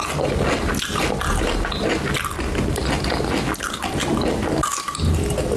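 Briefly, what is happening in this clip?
Close-miked biting and chewing of crunchy frozen basil-seed ice, a dense, irregular run of crunches and clicks.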